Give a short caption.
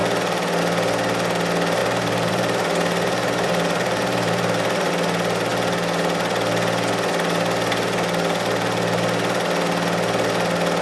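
A steady mechanical whir with a low hum that cuts in and out irregularly.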